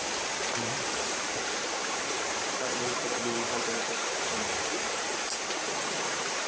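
Steady rush of flowing water from a forest stream, with a couple of faint clicks.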